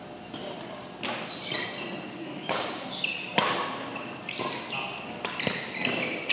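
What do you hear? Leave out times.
Badminton rally.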